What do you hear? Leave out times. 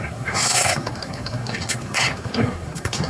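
Close-up eating sounds: chewing, with frequent small clicks of chopsticks and a wooden spoon against a stainless steel bowl and the spoon scraping as it stirs bibimbap.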